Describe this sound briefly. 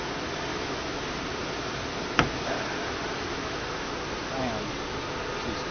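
Steady rushing noise from the shop's air conditioner running.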